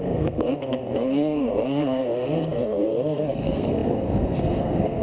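Motocross dirt bike engine revving hard under the rider, heard from a helmet camera: its pitch rises and falls several times in quick succession as the throttle is worked through the turns, then holds steadier near the end.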